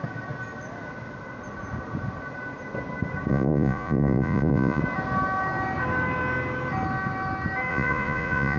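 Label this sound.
ambulance siren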